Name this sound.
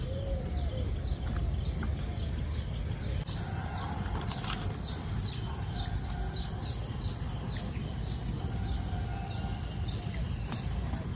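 birds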